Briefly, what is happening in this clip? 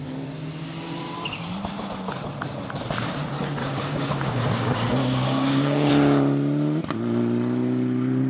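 Rally car approaching hard on a gravel stage, its engine rising and dropping in pitch as it changes gear, with a rough scrabble of tyres on loose gravel.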